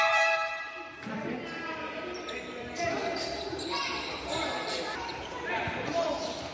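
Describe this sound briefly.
A basketball bouncing on a hard court, with voices from players and spectators echoing in a large hall.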